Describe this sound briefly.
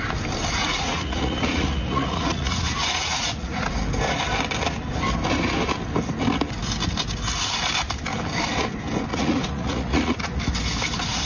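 White, snow-like frozen ice being bitten off and chewed: a dense, unbroken run of crisp crunches and crackles.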